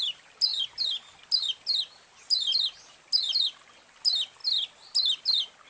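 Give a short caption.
A colony of kecial kuning white-eyes chirping together. Many short, high, downward-sliding chirps come in quick clusters with brief gaps, without pause.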